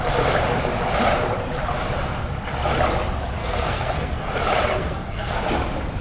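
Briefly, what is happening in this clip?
Creek water rushing and splashing.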